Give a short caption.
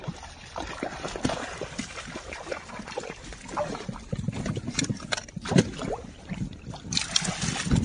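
A hooked fish thrashing and splashing at the water's surface close to an inflatable boat, in irregular bursts.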